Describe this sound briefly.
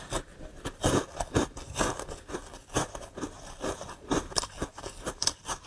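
Close-miked biting and chewing of frozen foam ice, a steady run of dense crackly crunches with a few louder clusters as fresh bites break off.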